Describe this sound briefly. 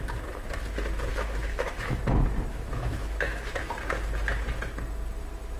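Scattered knocks and clatter of an orange plastic mixing bowl, with a wire whisk standing in it, being handled and shifted on the worktop.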